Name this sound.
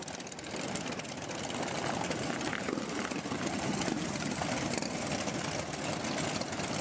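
motorcycle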